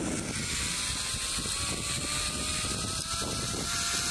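Wind rushing and buffeting over the microphone while riding an open chairlift along its cable, with a faint whine that slowly rises in pitch.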